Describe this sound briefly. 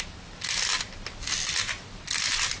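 LEGO Yellow Wind-Up Motor being wound with its red key.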